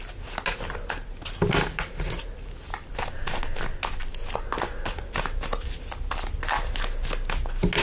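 A deck of tarot cards being shuffled by hand: a run of soft clicks and slides as the cards slip past each other, with a brief swish at the start and a few sharper snaps, the loudest about a second in and about seven and a half seconds in.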